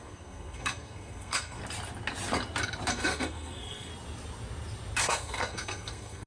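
Pressure cooker lid being opened and handled: a run of separate metal clicks and clinks, loudest in a cluster about five seconds in.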